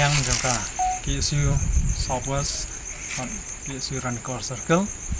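A man talking, with a steady, high-pitched insect trill pulsing rapidly behind the voice.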